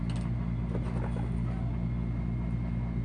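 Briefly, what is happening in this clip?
Steady low hum with a thin, faint high whine above it, broken by a few light clicks and rustles.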